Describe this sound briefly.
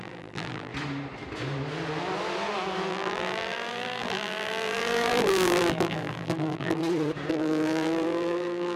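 Rally cars' turbocharged 1.6-litre four-cylinder engines at full throttle, revving up through the gears. Each rise in pitch breaks off at a gear change, and sharp cracks and clicks are scattered through.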